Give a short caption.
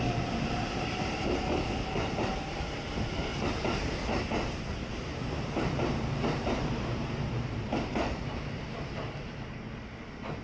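Kintetsu 80000 series "Hinotori" electric limited express pulling out of the station. Its traction motors whine in several tones that rise steadily in pitch as it speeds up, and its wheels clack over the rail joints.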